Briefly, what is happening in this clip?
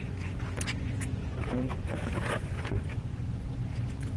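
Scattered clicks and rustles of hands picking through a pile of boiled crawfish shells and plastic bags, over a steady low outdoor rumble.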